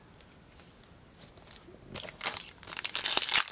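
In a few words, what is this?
card pack wrapper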